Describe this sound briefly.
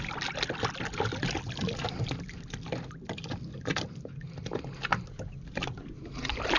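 Fillet knife scraping and knocking as a sculpin is cut on a boat's deck, with water lapping against the hull under a steady low hum.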